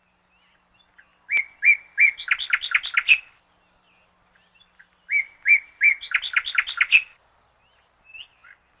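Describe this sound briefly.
A songbird singing.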